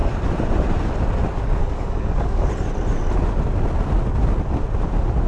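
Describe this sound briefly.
Steady noise of a motorcycle on the move: engine drone mixed with wind rushing over the microphone.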